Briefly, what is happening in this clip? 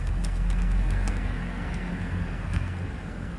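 Computer keyboard typing: irregular, scattered key clicks over a steady low hum.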